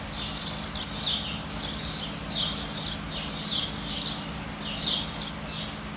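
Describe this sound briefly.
Many small birds chirping continuously in a dense, overlapping chatter, over a steady low hum.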